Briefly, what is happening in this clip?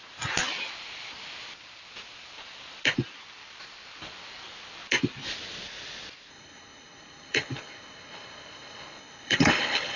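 Computer mouse clicking.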